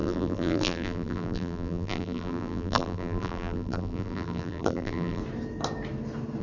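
Irregular sharp clicks or taps, roughly one a second, the loudest about two and a half seconds in, over a low steady hum.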